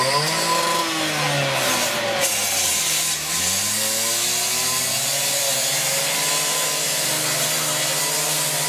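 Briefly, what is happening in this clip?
Power cut-off saw running as it cuts into a steel roller shutter, throwing sparks.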